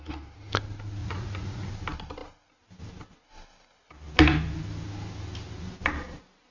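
Computer keyboard keystrokes and clicks, a few sharp ones standing out, about half a second in, four seconds in and five and a half seconds in. A low hum comes and goes twice, each time for about two seconds.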